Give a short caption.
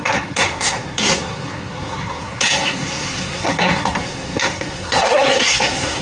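Perforated stainless steel ladle scooping and stirring idiyappam in a stainless steel pan, mixing in the lemon seasoning. The ladle clicks and scrapes against the metal in irregular strokes.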